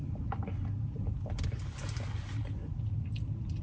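A drink being sipped through a straw, with a few small, sharp mouth and lip clicks, over a steady low rumble inside a car.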